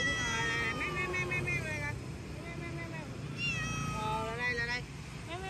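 Long-haired calico Persian cat meowing several times: a long drawn-out meow falling in pitch, then shorter ones, over a steady low traffic hum.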